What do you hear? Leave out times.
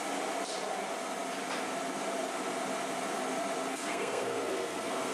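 Vacuum cleaner running steadily: a continuous loud rushing hum.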